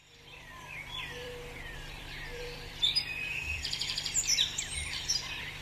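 Several birds calling and chirping, fading in at the start: repeated falling whistles, then a busier stretch of quick chirps and trills about halfway through.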